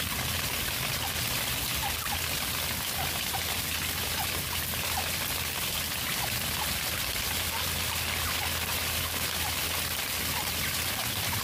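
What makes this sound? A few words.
rain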